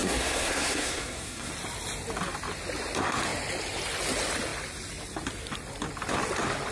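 Small waves lapping gently at a pebble shore, with a few sharp knocks, the loudest about halfway through and two more near the end.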